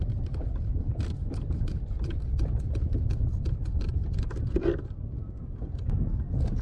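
A knife cutting through a small grunt fish, a quick run of sharp crackling clicks from about a second in to about five seconds in, over wind buffeting the microphone with a steady low rumble.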